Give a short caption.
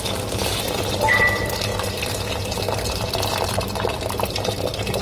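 Heated water poured from a jug into a steel pot of ghee-toasted biryani rice, splashing as the pot fills.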